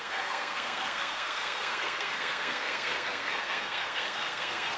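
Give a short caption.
Lionel Hogwarts Express O-gauge model steam locomotive running round the track.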